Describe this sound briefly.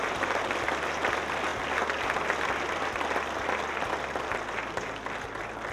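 Audience applauding.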